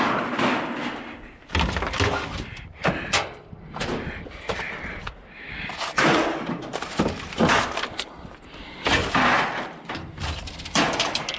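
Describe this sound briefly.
Scrap sheet-metal appliance casings and panels being pulled off a trailer and thrown onto a scrap pile.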